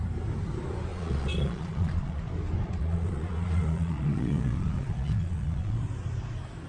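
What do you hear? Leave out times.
Motor vehicles running past on a road close by, their engines rising and falling, with the hiss of an aerosol spray-paint can being sprayed on and off.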